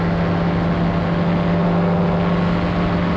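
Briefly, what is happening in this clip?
Powered parachute's engine and propeller running at a steady speed in flight, holding one pitch throughout.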